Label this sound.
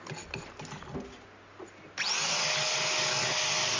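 hand mixer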